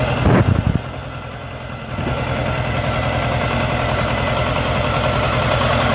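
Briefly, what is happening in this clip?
Old loader-backhoe tractor's engine running steadily with an even low throb as the tractor pulls away.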